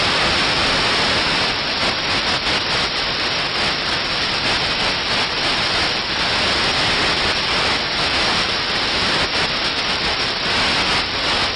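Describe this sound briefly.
Loud, steady static hiss like white noise, which cuts in suddenly just before and masks all other sound.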